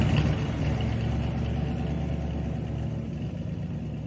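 Vehicle engine idling with a steady low rumble that slowly fades out.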